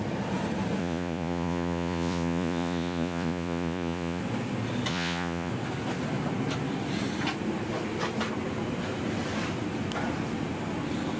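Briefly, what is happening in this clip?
Steady low hum and rush of an ATR72-500 turboprop's cabin on the ground, with a few short clicks and knocks scattered through it.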